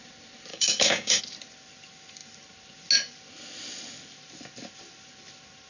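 Paintbrushes clinking against each other and hard surfaces as they are handled: a quick cluster of clinks about a second in and a single sharp clink about three seconds in.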